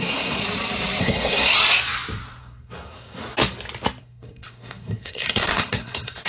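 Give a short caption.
DeWalt 20V cordless drill running in several short bursts, driving screws into a bathroom exhaust fan housing and its sheet-metal duct, with clicks and knocks between the bursts.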